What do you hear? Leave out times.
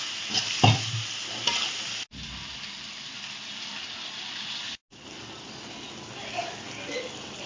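Onion, tomato and chilli masala sizzling in oil in a metal kadai while a spatula stirs it.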